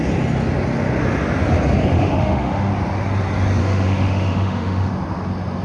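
Road traffic: a motor vehicle's engine and tyres passing on the road, loudest about one and a half seconds in, then slowly fading away.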